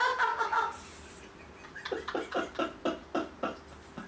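A woman laughing hard: a loud peal at first, then a run of short gasping bursts, about three or four a second, growing fainter.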